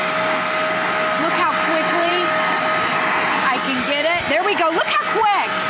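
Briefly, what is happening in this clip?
Hoover Spotless portable carpet spot cleaner running with a steady whine as its suction hand tool is worked back and forth over a stain on carpet, drawing up the cleaning solution.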